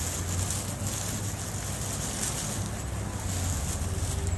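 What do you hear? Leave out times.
Garden hose nozzle spraying a jet of water up into tree branches: a steady hiss of spray with the water falling back through the foliage, over a low rumble.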